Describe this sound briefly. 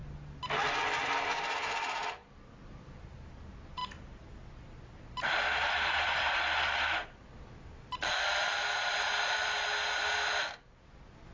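Electric motors of a 1962 model excavator running in four short bursts, each switched on with a relay click, moving its clamshell grab and crane.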